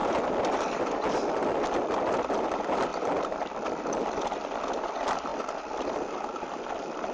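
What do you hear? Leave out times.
Mountain bike rolling fast over a rough dirt trail: steady tyre and gravel noise with a constant rattle of small knocks and clicks from the bike.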